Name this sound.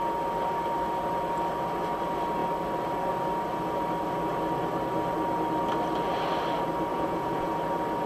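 background noise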